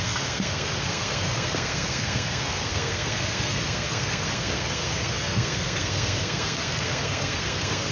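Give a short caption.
A steady, even outdoor hiss.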